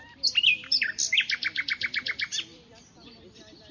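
A songbird sings one loud phrase starting about half a second in: a few varied high notes, then a fast, even run of repeated notes, about eight a second, ending near the middle. Fainter bird calls sound in the background.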